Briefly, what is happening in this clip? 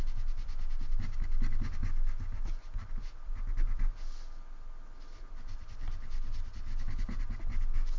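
Wax crayon scrubbed back and forth on paper, colouring in spells of rubbing strokes.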